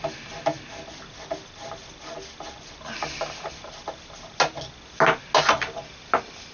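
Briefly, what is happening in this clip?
Screwdriver turning screws out of a bench grinder's metal base cover plate: a run of small ticks and rasping, squeaky turns, with a few sharper clicks.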